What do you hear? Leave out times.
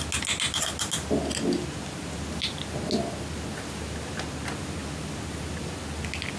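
Small plastic clicks and taps as eyeshadow compacts are handled.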